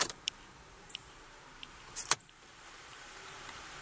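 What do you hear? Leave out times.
Scattered clicks and knocks from handling a 2013 Audi A3 Sportback's cabin.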